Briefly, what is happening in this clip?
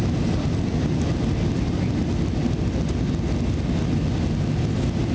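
Steady cabin noise inside an Airbus A319-111 climbing after takeoff: its CFM56-5B turbofan engines and the airflow around the fuselage give an even low rumble with a fainter hiss above it.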